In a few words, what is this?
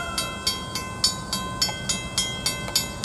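crossing bell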